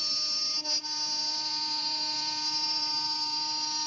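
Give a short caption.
A 2.2 kW CNC router spindle is milling a pocket in 20 mm aluminium plate with a small end mill. It makes a steady high whine over a lower cutting tone.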